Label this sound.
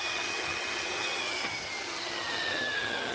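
mitre saw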